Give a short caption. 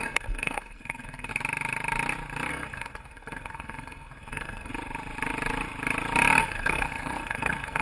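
KTM RFS 540 EXC dirt bike's single-cylinder four-stroke engine running with the throttle rising and falling, mixed with clatter and knocks as the bike rides over rocks.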